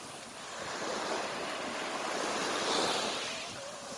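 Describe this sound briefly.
Small waves breaking and washing up a pebble beach.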